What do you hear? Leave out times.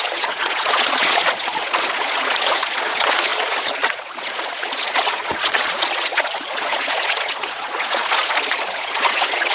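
Water rushing and splashing along the hull of a Venture Flex 11 kayak as it moves quickly downstream, close to the camera.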